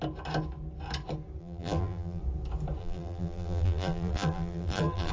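Irregular metallic clicks and scrapes of a small wrench on the terminal nuts of an anchor windlass's electric motor as the blue and brown leads are loosened and swapped. A steady low hum runs underneath.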